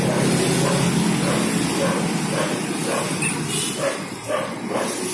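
Street noise with a motor vehicle engine running, and a clear plastic bag rustling and crinkling about three seconds in as the food is bagged.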